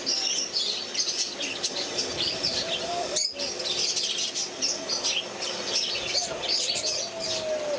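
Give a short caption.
A flock of caged budgerigars and ring-necked parakeets chattering, many high chirps and warbles overlapping without pause.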